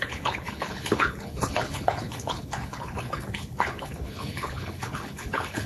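A Rottweiler eating a soft rice and paneer meal from a bowl: irregular wet smacking and chewing, with short clicks several times a second.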